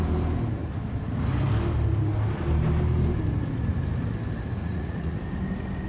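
Boat engines running as motorboats pass close by, their pitch and loudness swelling and easing, over a hiss of churning water. A thin steady whine comes in about halfway through.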